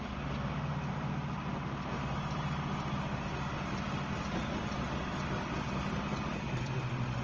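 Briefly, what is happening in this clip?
John Deere tractor engine running steadily while a feeder wagon unloads feed.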